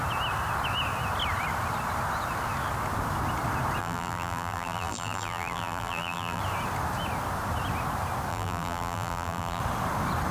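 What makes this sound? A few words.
birds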